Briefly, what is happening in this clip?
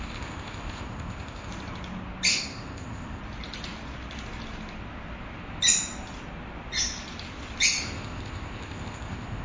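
Javan myna bathing in a shallow metal pan of water, beating its wings and splashing in short sharp bursts.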